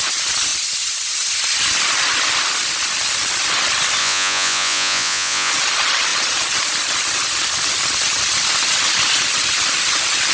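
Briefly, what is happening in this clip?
Handheld steam-cleaning wand blasting a jet of steam, a loud steady hiss with a couple of brief dips.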